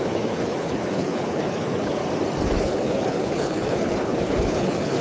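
Mountain stream rushing over rocks in shallow riffles, a steady rush of water with a few dull low thumps about two and a half and four and a half seconds in.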